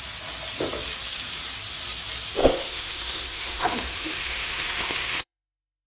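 Vegetables sizzling as they fry in a pan while being stirred with a spatula, with a few short knocks of the spatula against the pan, the loudest about two and a half seconds in. The sound cuts off suddenly near the end.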